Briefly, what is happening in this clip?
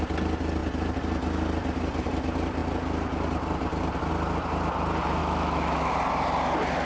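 Lifted Toyota pickup's engine idling in gear in four-wheel-drive low, the truck crawling over rock with no throttle. A steady low engine note.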